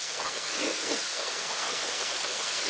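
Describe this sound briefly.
Pressure washer jet rinsing mud off a pickup truck's body panels.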